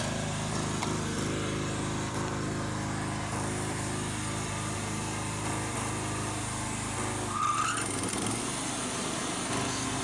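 Toro TimeMaster walk-behind mower's small petrol engine running steadily. About seven and a half seconds in its note changes, with a brief rising squeal, as the blade engage bail is pulled and the blade brake clutch takes up the blade.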